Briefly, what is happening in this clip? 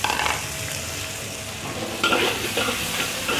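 Diced red and green bell peppers sizzling in a hot wok with minced garlic.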